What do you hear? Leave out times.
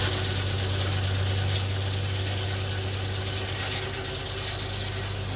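A straight-piped Farmall Super M tractor's four-cylinder engine running steadily while it powers a sawmill.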